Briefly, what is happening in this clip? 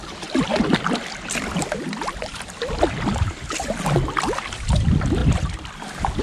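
Kayak paddling on a river.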